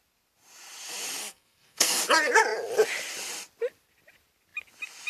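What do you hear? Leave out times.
A pet animal crying out.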